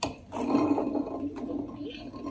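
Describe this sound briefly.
Steamed lotus seeds pouring from a stainless steel pot onto a ceramic plate: a few light clicks.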